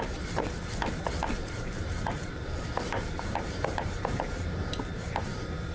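Wooden rolling pin rolling a stuffed radish paratha out on a wooden board: rubbing strokes back and forth, with frequent light clicks and knocks of the pin on the board, over a steady low rumble.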